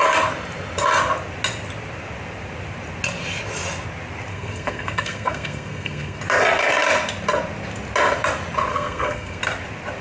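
Metal spoon and chopsticks stirring and scraping noodles in a nonstick electric pan, with several short louder bursts, the longest about six and a half seconds in.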